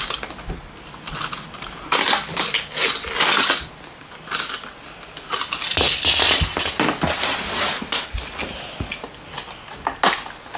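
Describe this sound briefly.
Plastic blister pack and card backing of a small toy train's packaging crinkling and tearing in irregular bursts as it is pulled open by hand.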